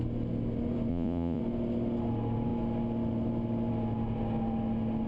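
Ford Contour SVT's 3-liter V6 with true dual exhaust pulling at steady high revs on track, heard inside the cabin, its pitch holding nearly level with a slight rise from about two seconds in.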